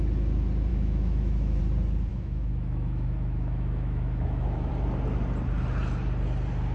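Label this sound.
boat engine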